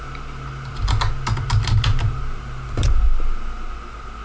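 Typing on a computer keyboard: a single keystroke, then a quick run of about half a dozen keystrokes, and one louder click a little over two and a half seconds in.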